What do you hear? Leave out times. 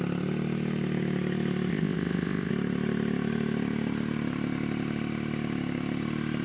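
2010 Triumph Speed Triple's 1050 cc inline three-cylinder engine idling steadily through a Competition Werkes slip-on exhaust.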